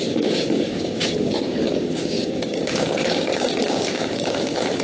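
A tennis point being played on a clay court: several sharp knocks of racket strikes and ball bounces over steady background noise.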